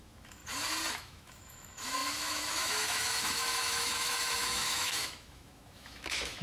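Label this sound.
drill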